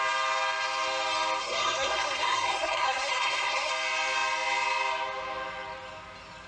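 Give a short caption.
Steam whistle of Nickel Plate Road 765, a 2-8-4 Berkshire steam locomotive, blown in one long, steady blast with several notes sounding together.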